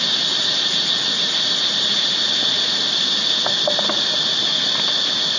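Steady chorus of insects, an even high-pitched drone, with a few short clicks about three and a half seconds in.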